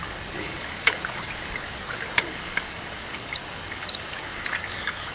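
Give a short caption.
Water splashing as a hooked carp thrashes at the surface close to the bank. There are a few short, sharp splashes and clicks over a steady background hiss.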